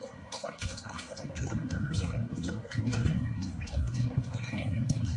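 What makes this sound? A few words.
vehicle cab rattle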